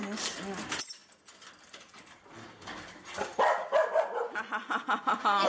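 A dog barking and yipping excitedly in quick short calls, mixed with laughter; the calls get busy from about halfway in.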